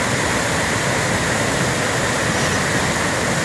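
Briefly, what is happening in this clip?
Mountain stream rushing over rocks and small cascades, a steady, even noise.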